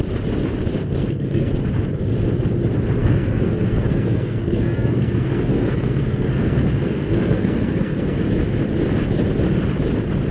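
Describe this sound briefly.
Race car driving at speed on a circuit: its engine running steadily under load, with the pitch drifting only slowly, mixed with heavy wind rush on a hood-mounted microphone.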